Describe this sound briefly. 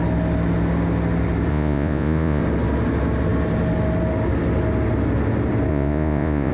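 Large marine diesel engine running steadily in a ship's engine room, a loud, dense, even drone. A higher whine fades in and out over it.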